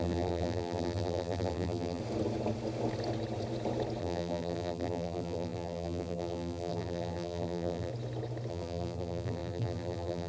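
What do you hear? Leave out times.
Aquarium water running and splashing steadily.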